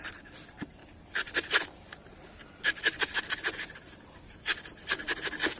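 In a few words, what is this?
knife cutting coconut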